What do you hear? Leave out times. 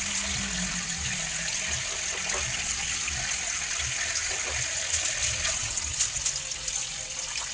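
Water pouring steadily from a plastic hose into a small rock-lined pool, splashing as the pool fills.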